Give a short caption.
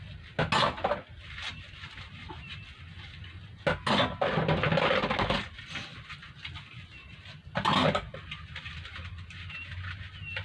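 Dishes being hand-washed at a kitchen sink: plates, cups and glasses clink and clatter against each other.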